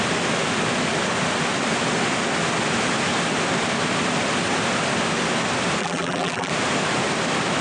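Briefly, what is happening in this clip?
Creek water rushing in a steady, unbroken rush.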